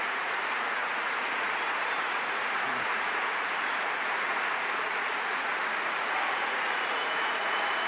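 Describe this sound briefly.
Sustained applause from a large audience, steady throughout, with a few high whistles in it.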